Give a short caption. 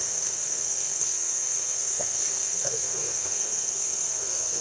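Steady, high-pitched drone of a rainforest insect chorus.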